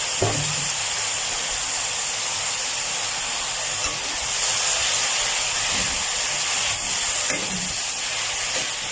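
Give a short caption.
Amaranth greens and minced meat sizzling in a nonstick wok with a steady hiss, while a spatula stirs and scrapes through them. A few short knocks of the spatula against the pan.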